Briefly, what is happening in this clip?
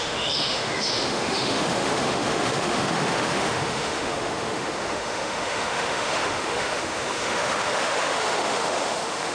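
Ocean surf washing onto a beach in a steady wash of noise, swelling with each wave.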